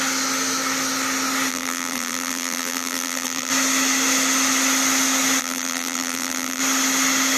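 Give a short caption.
Black & Decker heat gun on its high setting blowing steadily: a constant motor hum under an even hiss of rushing air as it heats the plastic of an outboard fin.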